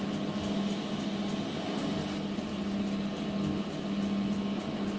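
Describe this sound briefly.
2012 SMW traction elevator car travelling in its shaft: a steady hum with one strong low droning tone.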